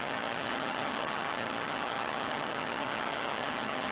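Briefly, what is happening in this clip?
Engine of an under-bridge platform truck running steadily while the hydraulic platform is positioned beneath the bridge.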